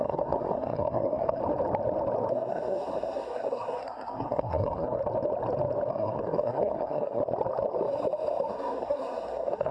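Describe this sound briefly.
Underwater recording on a scuba dive: a steady muffled rush.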